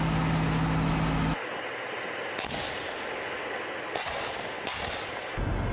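Steady hum of a tank's engine, then tank main guns firing: sharp shots about two and a half, four and five seconds in, and a louder blast near the end that rumbles on.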